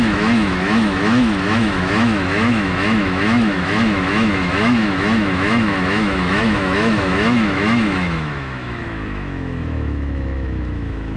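Snowmobile engine revving up and down in quick, even swells about twice a second. About eight seconds in it winds down to a low, steady run, then picks up again right at the end.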